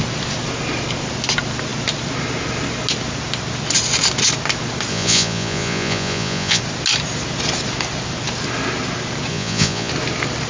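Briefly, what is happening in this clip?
Hands handling a cardstock letterbox and craft supplies on a tabletop.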